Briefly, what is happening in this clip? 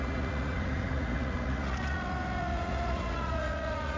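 A vehicle engine running steadily.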